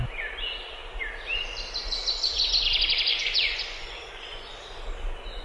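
A songbird singing. First come a few short, falling whistled notes, then a rapid trill of quick high notes lasting just over a second near the middle, ending in a downward sweep.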